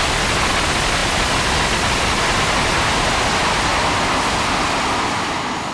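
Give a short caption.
English Electric Lightning's Rolls-Royce Avon turbojet running at high power, a loud steady roar.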